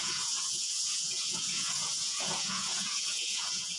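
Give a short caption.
Clothes being hand-rinsed in a plastic basin, with irregular sloshing and splashing of water.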